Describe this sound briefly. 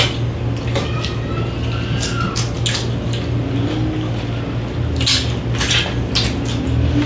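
Close-miked eating of ripe mango: scattered wet mouth clicks, smacks and slurps as the flesh is bitten and sucked off the slices, over a steady low electrical hum.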